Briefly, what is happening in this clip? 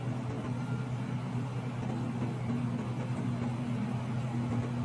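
Steady low mechanical hum over a background haze, with no sudden events.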